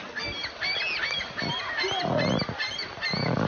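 Birds calling: many short, high chirps repeating throughout, with two louder, lower calls about two and a half and three and a half seconds in.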